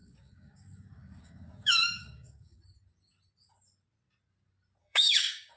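Rose-ringed (Indian ringneck) parakeet giving two short, loud calls, about two seconds in and again about five seconds in; the second is noisier and falls in pitch. A faint low rumble sits underneath through the first half.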